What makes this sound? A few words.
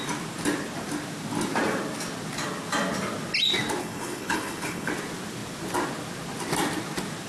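canary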